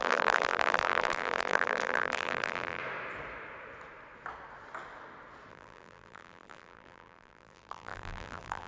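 Applause, a dense patter of clapping that fades away over several seconds. A low thump and a few scattered knocks come near the end.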